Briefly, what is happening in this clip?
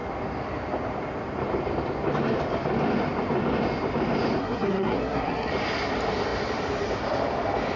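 Electric train passing on the track below.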